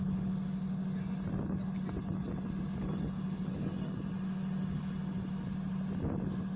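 M113-type armored mortar carrier's diesel engine running with a steady, even hum.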